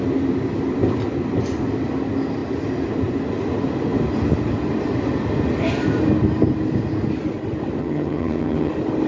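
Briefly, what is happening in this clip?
Passenger express train running along a station platform, heard from aboard at the coach side: a steady rumble of wheels on rail.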